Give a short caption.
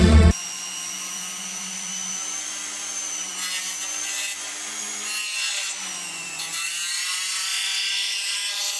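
A flexible-shaft rotary tool grinding into the plastic of a car bumper. Its motor whine keeps dipping in pitch and recovering as the bit bites and eases off.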